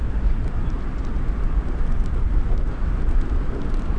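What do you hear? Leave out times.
Outdoor city ambience on a walk, dominated by a steady, heavy low rumble, with a few faint clicks.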